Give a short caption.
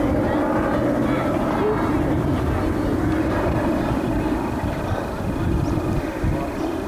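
Outdoor ambience: a steady low rumble with faint, distant voices.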